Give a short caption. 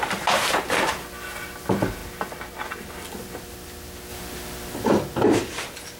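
Bar clamps being set and tightened on an edge-glued board: a few separate clunks and scrapes of metal clamp jaws sliding on their bars and knocking against the wood.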